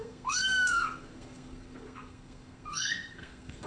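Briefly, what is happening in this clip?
Young kittens mewing: about six short, high-pitched mews spread through, one of them lower and longer.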